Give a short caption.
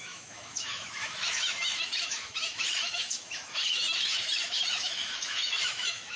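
Wild birds calling across three edited stretches. First comes busy chirping and twittering.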